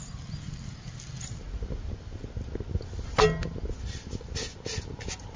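A cast iron skillet clanks once, a sharp metallic hit with a short ring, about halfway through. Faint crackling from the campfire embers follows.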